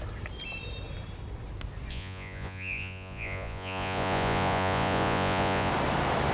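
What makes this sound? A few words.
stream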